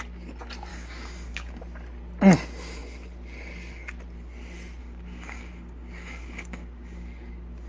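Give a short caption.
A man chewing a bite of pizza close to the microphone, with faint wet mouth clicks, over a steady low hum.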